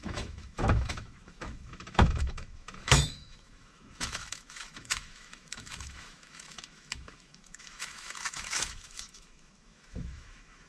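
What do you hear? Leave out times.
Scattered knocks and thumps as a pot and a charred leaf-wrapped bundle are set down on a bamboo table, with the dry leaf wrapping crinkling and tearing as it is handled.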